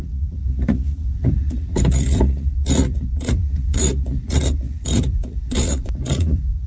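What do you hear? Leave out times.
Hand tools clinking and a socket ratchet clicking while the accelerator pedal assembly is unbolted.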